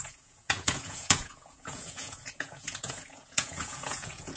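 A wooden spatula stirring and turning beef in a stainless steel pot, with several sharp knocks of the spatula against the pot, the loudest just over a second in, over the hiss of the meat sizzling.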